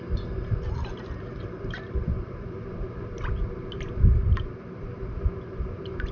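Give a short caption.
Lemon juice poured from a plastic bottle into a stainless steel measuring cup, trickling and dripping.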